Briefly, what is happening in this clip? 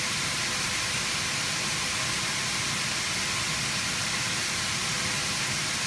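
Steady machine noise: an even hiss over a low rumble, with faint steady tones, unchanging throughout.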